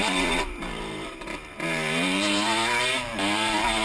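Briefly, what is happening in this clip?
2006 Suzuki RM125's 125cc two-stroke single-cylinder engine under riding load.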